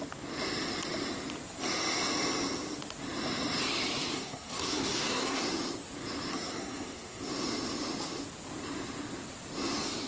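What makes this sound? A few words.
breathing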